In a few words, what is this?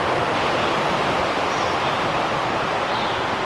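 stream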